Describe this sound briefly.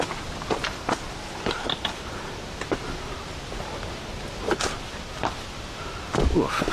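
Footsteps of a hiker walking on a leaf-covered, rocky forest trail: irregular crunches and scuffs over a steady background hiss.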